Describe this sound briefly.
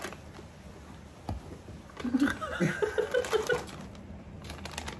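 Scattered crisp crunches of shrimp crackers being bitten and chewed.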